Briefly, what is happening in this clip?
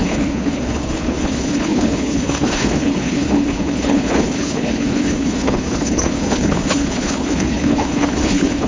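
Hydraulic excavator's diesel engine running steadily under working load, heard from the operator's cab, with a constant hum from the engine and hydraulics. Occasional short clicks and knocks come as the bucket scrapes brush and soil.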